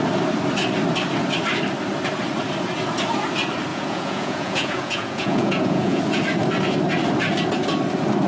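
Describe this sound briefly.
Charcoal fire under a wire grill basket of mud crabs, crackling with frequent sharp pops over a steady sizzling rush.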